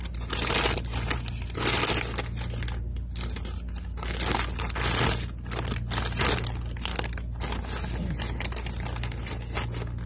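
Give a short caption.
Plastic Amazon mailer bag being torn open and crinkled by hand.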